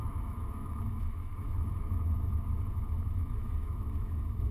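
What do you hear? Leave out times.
Engine and road noise of a moving car heard from inside its cabin.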